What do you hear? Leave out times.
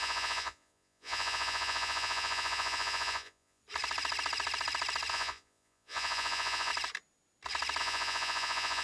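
Airsoft electric rifle firing loud full-auto bursts.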